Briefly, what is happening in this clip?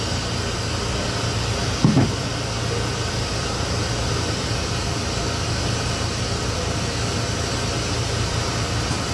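Packaging line of a cartoner and a case erector and sealer running steadily, with a constant hum and hiss.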